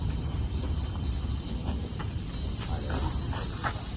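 Chorus of insects: a steady, high-pitched buzzing drone, with a few faint short high notes over it in the second half.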